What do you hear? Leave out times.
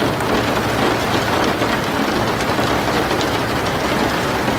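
Steady rain falling, with scattered drops ticking on a surface.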